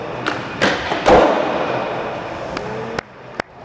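Skateboard rolling on concrete, with a couple of knocks and then a loud landing thud about one and a half seconds in, as a skater comes down a stair set. The wheels roll on after the landing, and a few sharp clacks follow near the end.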